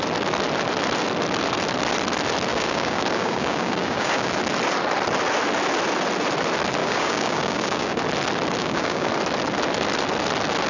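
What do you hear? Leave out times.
Steady rush of wind across the microphone, mixed with road noise from a moving car.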